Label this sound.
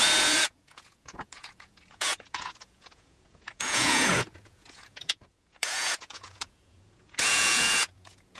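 drill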